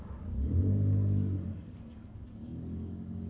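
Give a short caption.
A car engine going by.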